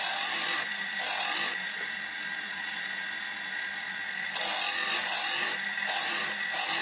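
Washing-machine motor of a homemade chainsaw-chain sharpening grinder, running with a steady hum and whine, broken by several short, loud scraping hisses near the start and again from about four and a half seconds in.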